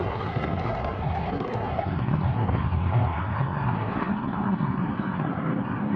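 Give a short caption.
McDonnell Douglas F-4 Phantom II taking off, its twin J79 turbojet engines at full takeoff power. The jet noise crackles as the fighter passes during its takeoff roll.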